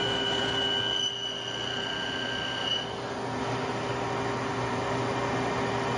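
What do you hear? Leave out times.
Vertical milling machine running steadily as it mills material out of the inside of a rifle buttstock, a constant machine noise with a held hum.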